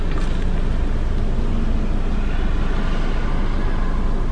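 Steady low rumble of vehicle noise, heard from inside a car with its windows down.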